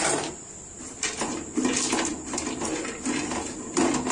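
Silicone spatula stirring chopped cashews and almonds frying in ghee in a non-stick kadai, making a series of short scraping strokes. A faint steady high-pitched whine runs underneath.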